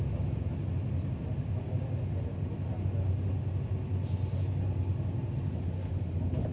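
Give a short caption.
Cummins ISL9 diesel engine of a 2011 NABI 40-SFW transit bus running as the bus travels, heard from inside the cabin as a steady low drone.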